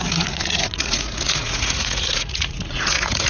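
Blue painter's tape being peeled off a car's paint and rear glass: a continuous crackling, tearing sound.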